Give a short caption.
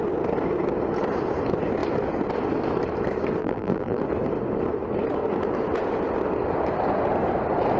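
Loud, continuous crackling noise of an ice hockey game as heard close to the net: skates cutting the ice and sticks working the puck.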